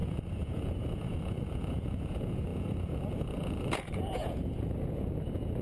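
Steady wind rush and road noise from a motorcycle at highway speed, broken about four seconds in by one sharp thud as the bike strikes a deer.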